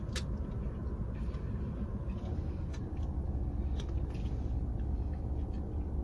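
Steady low rumble of a car heard from inside the cabin, with a few faint clicks and rustles of chewing food and a paper wrapper.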